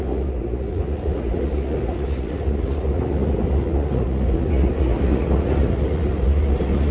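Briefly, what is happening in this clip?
Interior of a Seoul Metro Line 2 subway car running on its track: a loud, steady rumble of wheels and car body, with a faint high whine that comes and goes.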